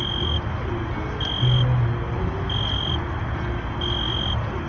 crickets and disco on the danube, Vienna
unsuccessful attempt to record some beavers